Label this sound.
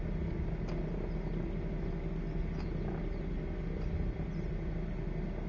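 background hum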